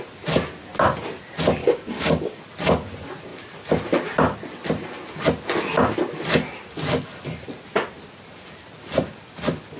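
Kitchen knife chopping leafy green stalks on a thick round wooden chopping block: irregular knocks of the blade on the wood, about one to two a second, with a pause of about two seconds past the middle.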